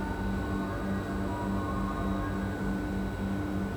Soundscapes > Urban
Splott - Water Tower Electrical Hum Ice Cream Van - Splott Beach Costal Path
fieldrecording, splott, wales